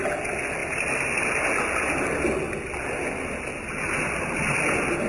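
Cooled beer wort poured in a stream from a jug, splashing into more wort in a stainless steel brew pot. The splashing makes turbulence to get oxygen into the wort so the yeast works better. Two light clicks near the end.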